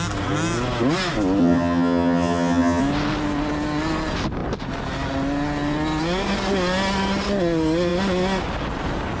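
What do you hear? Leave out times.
Dirt bike engine heard from on the bike as it rides a motocross track, its revs rising and falling with the throttle.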